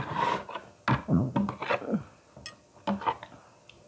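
Glass plates clinking as one is lifted off a stack, and a metal spoon scraping and tapping in a plastic bowl: scattered short knocks and clinks, busier in the first half. A brief voice sound right at the start.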